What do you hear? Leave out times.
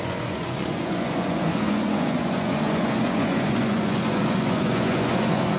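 Several quarter midget race cars with single-cylinder Briggs & Stratton Animal four-stroke engines racing around a dirt oval. The combined engine note rises and falls in repeating waves as the pack goes through the turns and down the straights.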